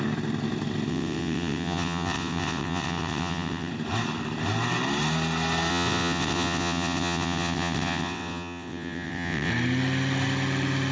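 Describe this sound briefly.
Small paramotor engine driving its propeller on the ground, running unevenly with revs rising and falling.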